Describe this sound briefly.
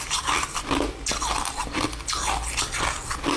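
Crushed white ice being bitten and chewed close to a clip-on microphone.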